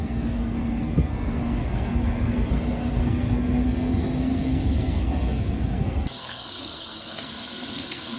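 Low outdoor rumble of road traffic with a steady engine hum. About five and a half seconds in it cuts to the quieter hiss of tap water running and splashing into a sink.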